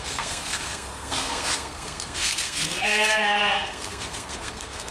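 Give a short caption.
Steady rustling and scraping in animal bedding.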